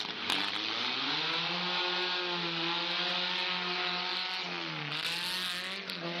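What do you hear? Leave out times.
Rally car engines revving hard and easing off through a tight cone course, the engine note dropping and climbing again several times, with tyres skidding.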